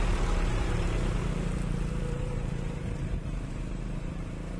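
Isuzu ELF NMR 71 dump truck's four-cylinder diesel engine pulling up an incline as it passes close by and moves away, the engine sound fading steadily.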